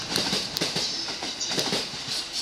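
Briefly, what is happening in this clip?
A 15-car E217-series electric train pulling out and gathering speed.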